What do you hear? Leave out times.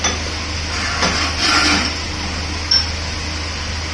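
Working restaurant kitchen noise.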